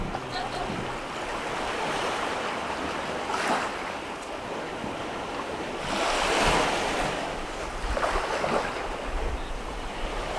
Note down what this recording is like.
Presquîle du Croisic, Loire Atlantique, Plage des Sables Menus, Minuit, Marée montante, Feu de camp dans une cric (à gauche)